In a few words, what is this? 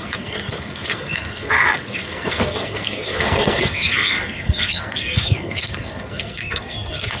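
crow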